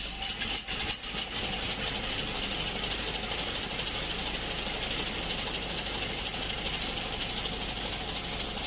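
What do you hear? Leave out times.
Vintage three-cylinder Dutch stationary diesel engine with a large flywheel, running steadily with an even, fast beat.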